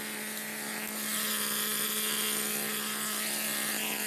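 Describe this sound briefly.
Stihl MS 170 two-stroke chainsaw cutting brush and small saplings.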